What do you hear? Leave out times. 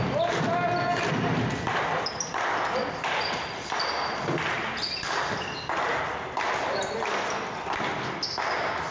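Indoor floorball game: players calling and shouting over repeated sharp clacks of plastic sticks and ball hitting sticks, floor and boards, with the echo of a large sports hall.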